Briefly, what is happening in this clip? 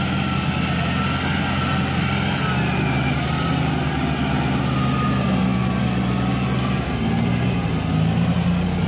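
Kubota L4018 tractor's diesel engine running steadily under load as it pulls a rotary tiller through wet paddy mud, with a higher whine over the engine note that wavers in pitch.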